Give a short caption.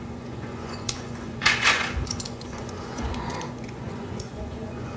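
Glass pendants of a crystal chandelier clinking and jingling against each other as they are handled.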